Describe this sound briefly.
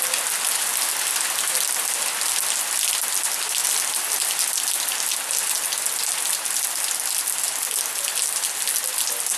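Steady rain falling on leaves: a dense patter of individual drops over a constant hiss.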